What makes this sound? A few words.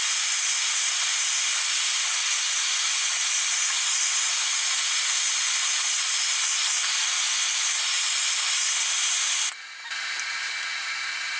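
gas torch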